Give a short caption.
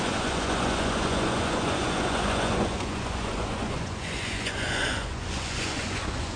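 A person blowing long, steady breaths onto a glowing ember in fluffed string and wool tinder to coax it into flame.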